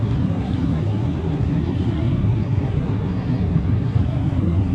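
Steady road traffic noise from cars and motorbikes on a busy street, a continuous low rumble.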